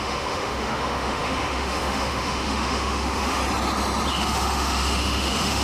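Two intercity buses approaching along the road, their engine rumble and tyre noise building steadily louder as they draw near.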